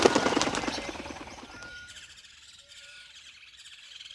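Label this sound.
bird wings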